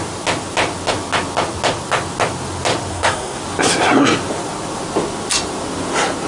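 Chalk tapping and clicking against a chalkboard as an equation is written: a quick run of sharp taps, two to three a second, for about four seconds, then a few scattered clicks.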